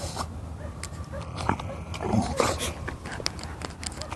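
A dog sniffing and snuffling with its nose in the grass, in a run of short, irregular noises that are loudest around the middle.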